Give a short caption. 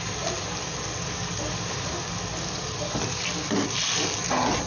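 Metal ladle scraping and knocking against an aluminium wok while a coconut-milk vegetable curry is stirred.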